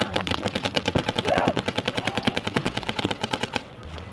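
Paintball markers firing in rapid streams of shots, many per second, cutting off near the end.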